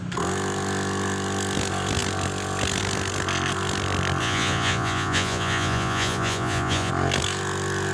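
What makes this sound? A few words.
air compressor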